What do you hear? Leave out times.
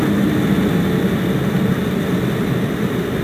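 Cockpit noise of a Piper PA-31 Navajo Chieftain's twin piston engines and propellers during the landing roll-out, a steady heavy hum that gradually eases.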